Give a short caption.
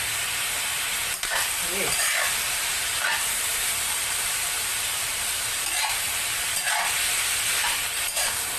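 Bell pepper, black fungus and sliced pork sizzling in a hot wok while a metal spatula stirs them, with scattered sharp scrapes and knocks of the spatula against the pan.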